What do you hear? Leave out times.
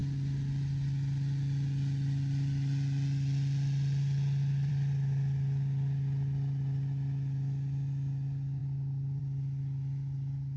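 Land Rover Discovery TD5's five-cylinder turbodiesel engine running at steady high revs as the truck ploughs through deep snow.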